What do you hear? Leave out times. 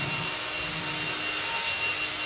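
Robot vacuum cleaner running with a steady whirring hiss and a high motor whine.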